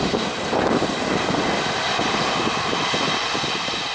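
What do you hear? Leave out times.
Alstom Coradia iLint hydrogen fuel-cell railcar passing on the track.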